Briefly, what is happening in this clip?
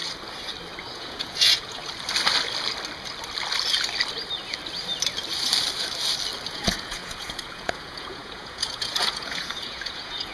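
Shallow creek water sloshing and splashing now and then as a person wades in rubber waders and works a trap stake in the water, with scattered short splashes and knocks over a steady wash of noise.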